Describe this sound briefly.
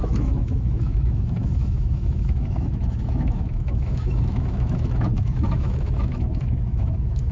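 A vehicle driving along a rough dirt trail: a steady low rumble from the engine and tyres, with scattered knocks and rattles as it goes over bumps.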